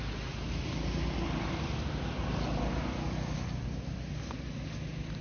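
Steady low rumbling outdoor background noise, swelling a little in the middle.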